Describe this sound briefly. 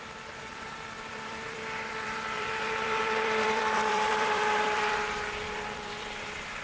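Hydropro Inception RC boat running on the water: a steady motor whine.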